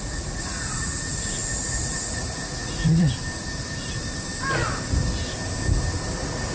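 Steady outdoor hiss; a man's voice calls briefly about three seconds in, and a short, higher animal call that bends in pitch follows about a second and a half later.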